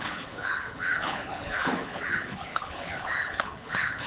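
Crows cawing over and over, two or three calls a second. A few sharp knocks come from a heavy knife chopping tuna on a wooden block, the clearest near the end.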